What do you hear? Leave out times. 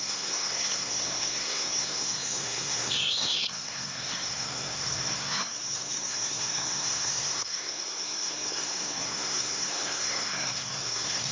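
Insects chirping steadily at a high pitch, with the background changing abruptly several times.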